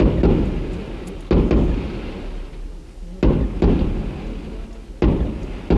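Fireworks display: aerial shells bursting in a series of sharp bangs, often two in quick succession, about every second or two, each dying away in a short echo.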